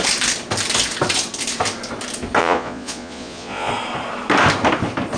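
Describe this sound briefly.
Kitchen clatter: a run of clicks and knocks with two sharp bangs.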